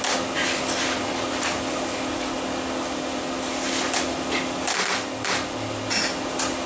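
Macintosh Plus SCSI hard drive seeking during a drive test: irregular clicks and ticks from the moving heads, louder in a cluster about two thirds of the way through, over a steady low hum.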